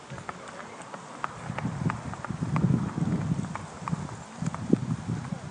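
Hooves of two horses walking on grass, a bay gaited gelding and a white horse, making soft, irregular footfalls, with faint, indistinct talk.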